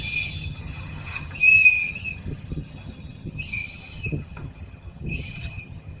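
A child's plastic toy whistle blown in four short, high toots, the second the loudest.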